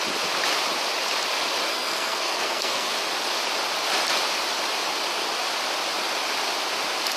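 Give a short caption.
Mountain stream rushing steadily over rocks, with a few faint clicks now and then.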